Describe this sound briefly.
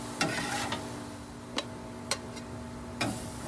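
Chicken and vegetables sizzling on a Blackstone propane flat-top griddle, with several sharp scrapes and taps of a metal spatula against the steel cooktop as the food is lifted off.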